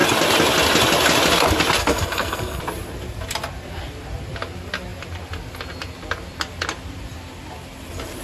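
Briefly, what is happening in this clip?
Restored Samdi R185 single-cylinder diesel engine being hand-cranked to start.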